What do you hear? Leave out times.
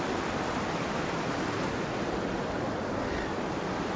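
Mountain stream running over rocks and small riffles: a steady, even rush of water.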